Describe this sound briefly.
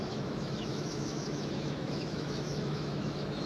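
Many small birds chirping and twittering in short, scattered calls, over a steady low hum and a soft background hiss.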